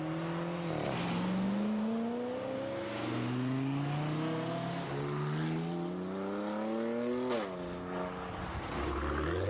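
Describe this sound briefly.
A string of performance cars, Mercedes-AMG C63 V8 saloon and estate among them, accelerating hard away one after another. Each engine note climbs through the revs and drops sharply at every upshift, several pulls in a row, loud throughout.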